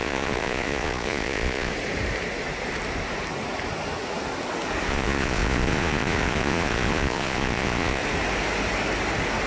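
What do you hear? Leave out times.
River water rushing steadily over rocks.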